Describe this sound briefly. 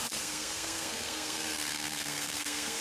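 Motorised hedge trimmer running steadily in the background, its engine note wavering slightly in pitch, with a few light clicks.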